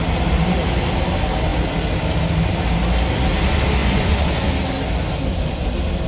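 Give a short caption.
Scania L94UB bus's rear-mounted nine-litre five-cylinder diesel engine running hard under way, heard from inside the passenger saloon: a loud, steady low rumble.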